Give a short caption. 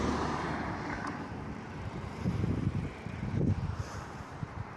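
A road vehicle passing.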